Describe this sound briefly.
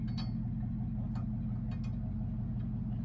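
Truck engine idling steadily, with scattered light clicks and clinks as a recovery strap is hooked onto a rear hitch.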